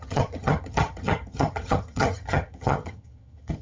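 Large tarot cards being shuffled by hand, packets of the deck slapping onto each other in a steady rhythm of about three a second. The shuffling stops about three seconds in, with one more tap near the end.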